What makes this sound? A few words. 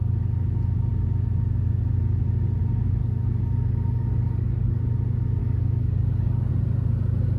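airplane engine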